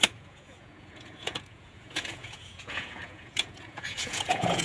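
Felt-tip marker tapping on a sheet of paper lying on a bamboo table: a few sharp single taps, the first the loudest, then the marker scratching across the paper as digits are written near the end.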